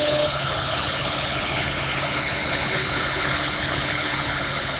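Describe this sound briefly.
Spindle motor of a three-spindle CNC router running at speed while its bit routes grooves in a particle-board sheet: a steady whine over the rush of the cut.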